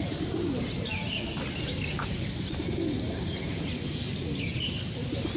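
Feral pigeons (rock doves) cooing, a low murmuring coo about three times, with short higher bird chirps in between over a steady background hiss.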